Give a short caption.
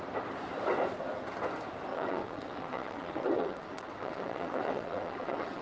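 Train wheels clattering over rail joints.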